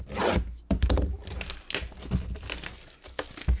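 Plastic wrapping being torn and crinkled off a cardboard trading-card box: a run of short, scratchy rips and rustles.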